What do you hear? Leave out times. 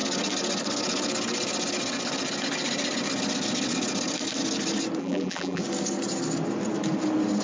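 Sandpaper rubbed by hand along a wooden tool handle, a faint scratching with a couple of light knocks.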